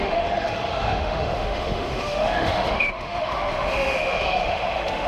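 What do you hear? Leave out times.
Youth ice hockey play heard from the ice: skates scraping, and sticks and puck clacking in frequent sharp knocks. Indistinct shouting echoes in the rink.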